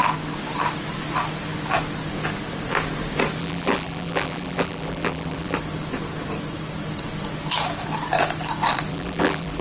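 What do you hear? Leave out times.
Extra-crunchy fried back bacon being bitten and chewed.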